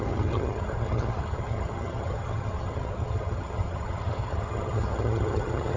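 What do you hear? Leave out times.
A few sharp knocks.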